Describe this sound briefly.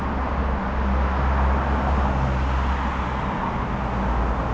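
Busy city road traffic: a steady stream of cars passing close by, each swelling and fading over a continuous low engine rumble.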